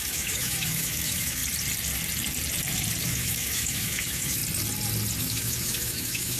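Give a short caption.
Steady hiss of running water, with a low hum underneath and scattered small ticks and drips.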